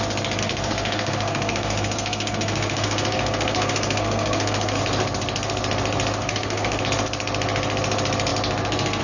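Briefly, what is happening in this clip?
X-Wave acoustic-wave (shockwave) body-contouring handpiece firing against the skin.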